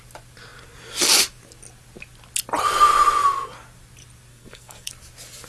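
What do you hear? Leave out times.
A man's mouth and breath sounds as he suffers the burn of Carolina Reaper pepper.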